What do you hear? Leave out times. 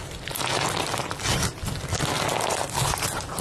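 Crunchy textured slime being pressed, spread and stretched by hand, with dense crackling and crinkling.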